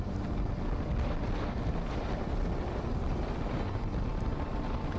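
Wind buffeting the camera's microphone while riding a motorcycle, a loud steady rumble with the motorcycle's engine running underneath.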